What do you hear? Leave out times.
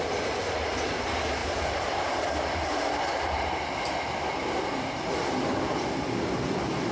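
Hankyu Kobe Line electric train running through a tunnel, heard from inside the passenger car: a steady rumble of wheels on rail.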